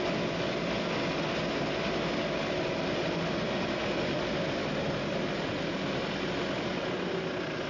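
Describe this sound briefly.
Car driving: steady road and engine noise, with a faint whine that drifts slowly up and down in pitch.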